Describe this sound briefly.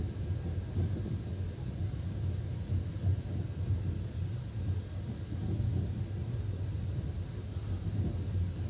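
Steady low rumble of a moving express train's passenger coach running along the track, heard from inside the coach.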